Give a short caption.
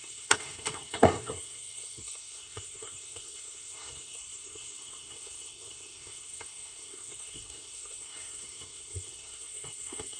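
Steady high-pitched chorus of insects buzzing.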